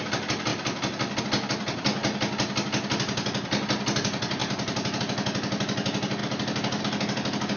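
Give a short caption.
Cold start at about -15 of a Turf Trac 8/30 lawn tractor's single-cylinder Briggs & Stratton engine.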